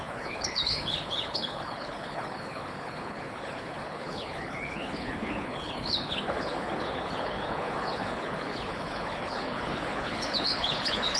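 Small birds chirping in short clusters, about half a second in, around five to six seconds in, and again near the end, over a steady rushing background noise.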